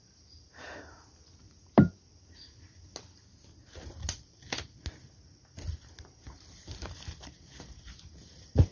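Footsteps pushing through dry undergrowth: leaves crunching and twigs crackling, with two sharp snaps, one about one and a half seconds in and one near the end.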